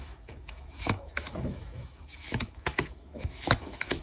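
Duel Masters trading cards being flipped through and set down by hand: a scattering of faint, light snaps and taps as cards slide off one another and land on piles.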